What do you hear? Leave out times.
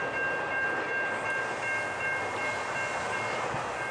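Grade-crossing bell ringing steadily.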